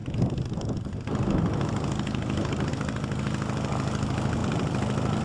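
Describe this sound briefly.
A Wallis autogyro's small piston engine running at a steady idle, driving its pusher propeller.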